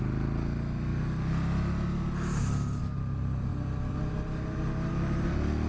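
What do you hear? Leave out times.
Yamaha R6 inline-four engine pulling out of a corner onto a straight, its pitch rising steadily as the bike accelerates, with wind rushing over the helmet camera.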